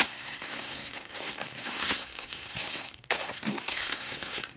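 Tissue paper crinkling and rustling as the sheets are unfolded by hand, in a quick run of crackles with a brief pause a little after three seconds in.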